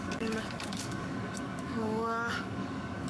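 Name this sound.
car interior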